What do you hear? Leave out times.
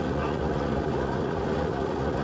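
Large drum fan running with a steady whirring drone.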